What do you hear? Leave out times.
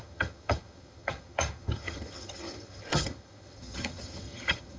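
Wood being worked and handled by hand: scattered clicks and knocks of sticks and branches.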